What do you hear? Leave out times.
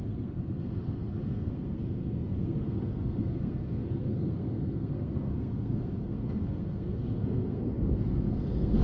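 Boeing 787-9 landing, heard from a cabin window seat: a steady rumble of engines and airflow on short final.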